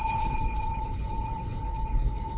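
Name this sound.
bowl bell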